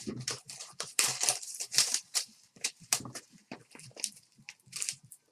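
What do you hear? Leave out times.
A sealed 2012-13 Panini Prime hockey hobby box being unwrapped and opened by hand: a run of irregular crinkling, tearing and scraping of wrapping and cardboard.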